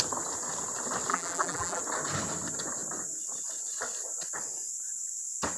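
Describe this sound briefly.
Scattered knocks and thuds of oil palm fruit bunches being speared with long metal poles and tossed about on the pile.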